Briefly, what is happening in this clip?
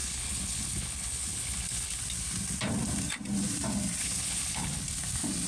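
Beef short ribs sizzling steadily on a hot grill grate as they are seared.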